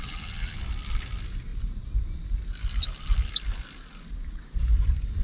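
Spinning reel being wound as a hooked fish is brought in, over an uneven rumble of wind on the microphone.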